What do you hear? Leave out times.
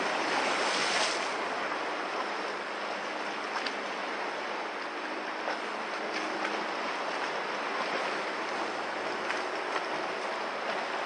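Steady wash of sea surf against the shore rocks, an even rushing that swells a little now and then.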